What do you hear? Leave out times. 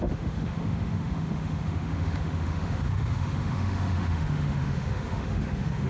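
Engine of a mid-1950s Ford Fairlane running steadily at low speed as the car rolls slowly by. A few short knocks sound over it.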